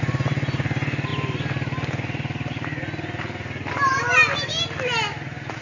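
Motorcycle engine running at low revs with a fast, even low pulsing that slowly fades. High voices, likely children's, come through faintly near the end.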